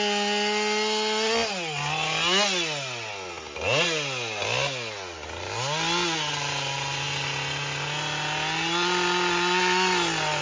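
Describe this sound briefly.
Husqvarna two-stroke chainsaw running and cutting into wood, its engine held at high revs with small surges.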